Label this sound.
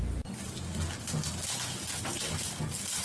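paper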